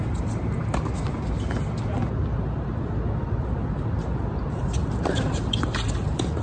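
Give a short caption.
Tennis balls struck by rackets and bouncing on a hard court.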